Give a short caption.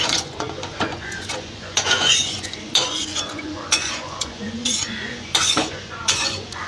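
A spoon scraping and knocking against a pan as cooked vegetables are scraped out into a pressure cooker of dal.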